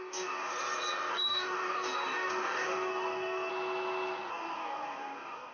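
Wire-winding machinery running: a faint steady machine whir with a few sharp clicks early on, its pitch dropping as it fades out near the end.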